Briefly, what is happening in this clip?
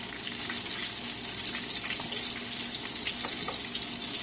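Porgy fish and zucchini slices shallow-frying in hot oil in a skillet: a steady sizzle, with a few faint taps of a fork against the pan as the pieces are turned.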